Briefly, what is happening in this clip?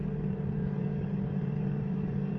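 Kubota L2501 compact tractor's three-cylinder diesel engine running steadily as it pushes snow with a front snow pusher.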